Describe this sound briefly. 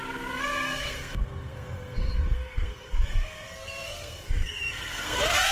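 Brushless motors and propellers of a GEPRC Mark IV 4S 5-inch FPV quadcopter whining, the pitch rising and falling with throttle as it flies.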